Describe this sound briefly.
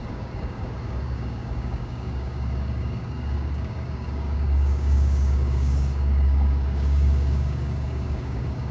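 Cobbler's shoe finishing machine running steadily, its motor humming and a spinning buffing wheel working against a leather boot upper.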